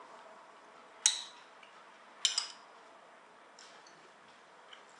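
Cutlery clinking against a dish twice, a little over a second apart, the second clink a quick double, over a faint steady room hum.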